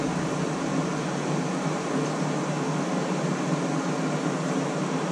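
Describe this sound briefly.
Steady fan-like rushing noise with a faint low hum, unchanged throughout.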